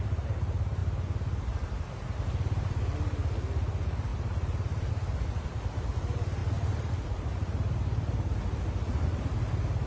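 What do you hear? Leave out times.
Floodwater rushing across a road: a steady, even rushing noise with a deep rumble underneath.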